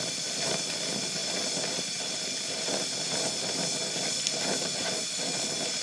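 Oxy-acetylene welding torch flame hissing steadily while it holds a molten weld pool on a steel tube, with a faint tick about four seconds in.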